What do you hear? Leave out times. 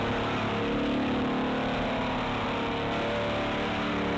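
Homemade jerico's engine running hard and revving as the vehicle spins doughnuts on dirt, with its tyres skidding; the engine note rises and falls.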